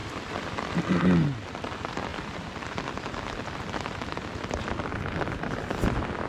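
Steady rain pattering close by, the dense tick of raindrops throughout. A short voice about a second in and a low thump a little after five and a half seconds in.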